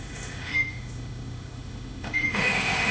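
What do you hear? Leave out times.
HP LaserJet M2727nf multifunction printer: two short high beeps from its control panel keys.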